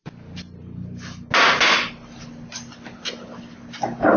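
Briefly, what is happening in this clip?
Dishes knocking and clinking on a glass-topped dining table as plates and cups are set down: a series of short knocks.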